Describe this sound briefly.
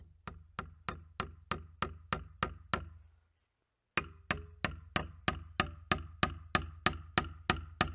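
Hammer driving nails through a steel bracket plate into a timber post.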